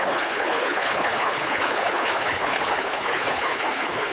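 Heavy storm rain pouring down steadily, with runoff water splashing onto the ground.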